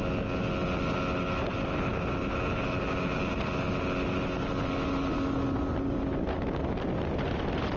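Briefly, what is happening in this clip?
Motorboat engine running steadily under way.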